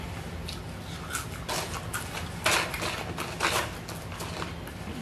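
Close-up chewing and mouth sounds of someone eating french fries, in irregular bursts with a few louder ones around the middle, over a steady low hum.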